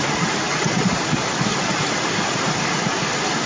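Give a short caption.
Steady rushing of a stream flowing over rocks.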